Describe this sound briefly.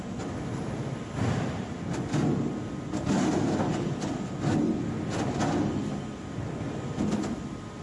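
Steel coil slitting line running as the steel strip is threaded off the coil into the machine's rolls, with the sheet clanking and banging several times over a steady mechanical rumble.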